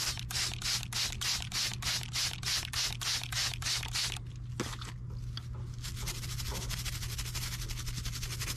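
A hand trigger spray bottle squirting onto a rock in quick pumps, about four a second, for around four seconds. After a single sharp click, a small plastic-bristled brush scrubs the rock in a fast, steady rub.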